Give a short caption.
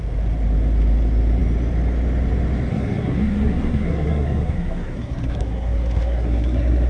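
Heavy truck's engine and road noise heard from inside the cab while driving: a steady low drone whose pitch and level step up and down several times, with a couple of brief clicks late on.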